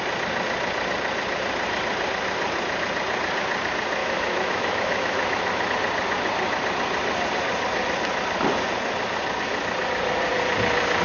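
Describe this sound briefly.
Level-crossing warning bell sounding steadily while the barriers are down.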